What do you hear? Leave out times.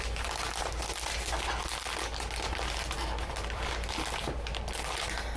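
Packaging crinkling as a cosmetic product is unwrapped by hand.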